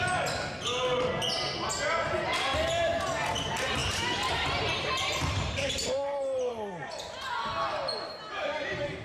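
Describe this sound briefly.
A basketball bouncing on a hardwood gym floor, with rubber sneakers squeaking on the court in short arching squeaks and voices calling out, echoing in the large gym.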